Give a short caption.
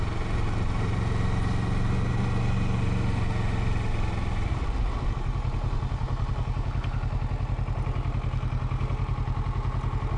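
Motorcycle engine running while riding.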